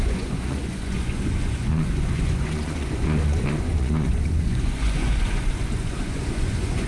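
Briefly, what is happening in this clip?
Wind buffeting the microphone in uneven gusts over sea water washing against shoreline rocks.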